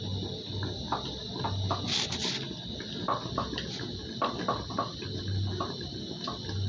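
Knife and fingers working cut dough pieces on a wooden board: scattered light taps and knocks, with a brief scrape about one and a half seconds in.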